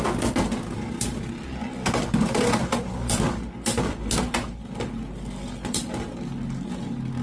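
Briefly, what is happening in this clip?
Two Beyblade X tops launched into a plastic Beystadium: a sharp burst at the launch.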